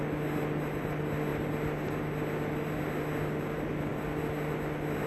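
Steady low electrical hum under a soft, even hiss, with no voice: the background noise of the microphone and recording chain.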